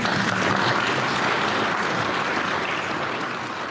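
Audience applauding, a dense clapping that slowly fades.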